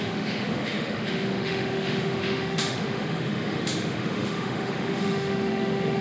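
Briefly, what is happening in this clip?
Asphalt paver's engine running steadily, a low hum with several steady tones, heard through a window.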